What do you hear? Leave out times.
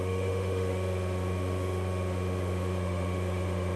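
Honda BF75/BF90 four-cylinder four-stroke outboard engine running at a steady speed during a leak test of the newly resealed head water jacket cover.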